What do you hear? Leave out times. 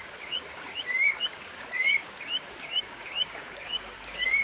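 Small birds chirping, short notes repeated over and over with quicker runs of chirps now and then, over a steady trickle of flowing water.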